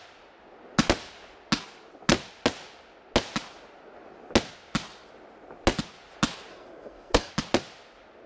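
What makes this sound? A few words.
fireworks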